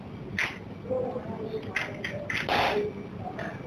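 A handful of short clicks and knocks from the Simpex 333's aluminium tripod legs and plastic fittings as they are handled and unfolded, the sharpest just before three seconds in.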